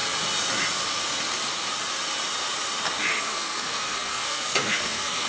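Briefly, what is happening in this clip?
Machine-shop noise: a steady hiss of running machinery and metal grinding with a steady whine under it, and a few sharp clanks of metal.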